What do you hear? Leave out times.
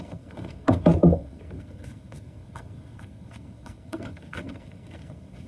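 Oil pastel sticks being handled on a tabletop.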